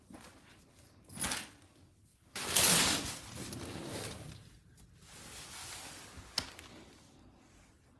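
Hotel room curtains being pulled open along their ceiling track, a rushing slide of about two seconds that starts sharply, with a shorter slide or rustle before it and a sharp click later.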